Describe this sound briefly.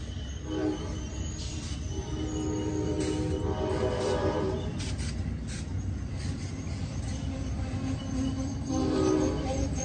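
Amtrak P42DC diesel locomotive's Nathan K5LA five-chime air horn sounding a series of short and long blasts.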